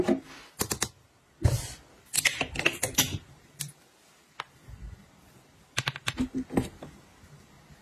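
Plastic toiletry bottles being handled and set down, and a pump dispenser pressed: several quick clusters of clicks and clacks.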